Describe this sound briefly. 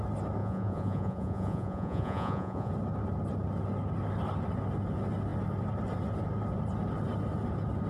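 Steady drone of a car's engine and tyres heard from inside the cabin while driving on a wet road.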